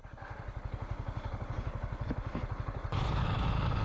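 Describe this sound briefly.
Yamaha MT-15's single-cylinder engine idling with an even beat.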